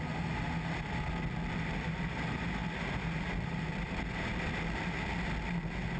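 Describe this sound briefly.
Rally car engine running at a fairly steady pitch as the car drives on a snow-covered road, under a constant haze of road and wind noise.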